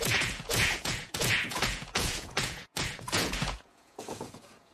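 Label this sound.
footsteps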